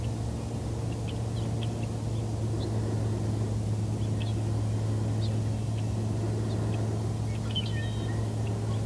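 Marsh ambience: a steady low hum throughout, with scattered short, high chirps and calls from small birds that come more often in the last few seconds.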